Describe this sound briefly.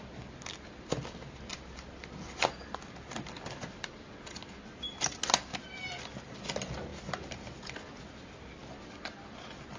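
Handling of a small cardboard retail box: fingers working the tuck flap and a plastic tab open, giving scattered light taps, clicks and rustles of cardboard and plastic.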